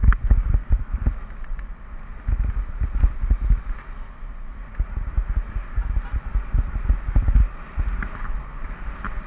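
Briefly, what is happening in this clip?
Wind and road noise on the camera of a cyclist riding a road bike through traffic: uneven low rumbling buffets with a steady hiss and scattered short clicks.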